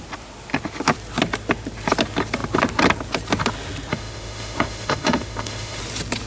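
Scattered sharp plastic clicks and knocks as a replacement blend door actuator is worked onto the blend door lever and lined up with its mounting holes on the plastic HVAC blower box. A low steady hum runs underneath from about a second in.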